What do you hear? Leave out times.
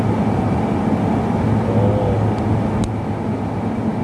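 A steady mechanical drone, like a running engine or motor, with a constant low hum and a thin high whine.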